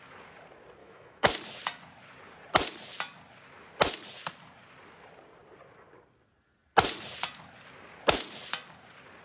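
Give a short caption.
Gunshots.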